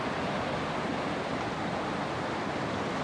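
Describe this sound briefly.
Rapids of a boulder-strewn mountain stream, a steady rush of white water.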